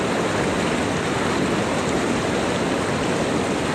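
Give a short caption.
Mountain river flowing: a steady, unbroken rush of water.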